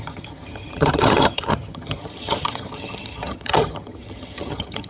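Rustling and handling noise, with a short rustling burst about a second in and a single sharp click nearly four seconds in.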